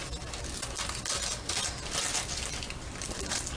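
Clear plastic zip-top bags crinkling and rustling as they are handled, in scattered faint bursts, the loudest about a second in.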